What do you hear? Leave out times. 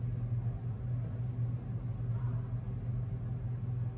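Steady low machine hum of commercial kitchen equipment.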